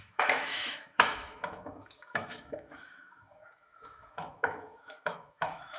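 Wooden spoon stirring boiled black chickpeas in their cooking liquid inside a metal pressure cooker: wet sloshing with irregular knocks and scrapes against the pot.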